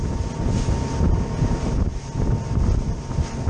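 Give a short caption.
RIB running at speed through chop: heavy wind buffeting on the microphone over the engine's drone and the hull slapping and hissing through spray.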